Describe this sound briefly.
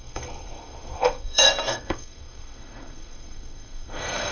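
Kitchen shears snipping cooked sweet potato: a few light clicks and snips.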